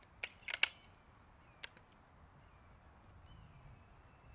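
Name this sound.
air rifle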